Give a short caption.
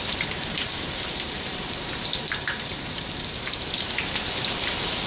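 Battered chicken pieces deep-frying in a skillet of hot oil: a steady sizzling hiss with frequent sharp pops and crackles.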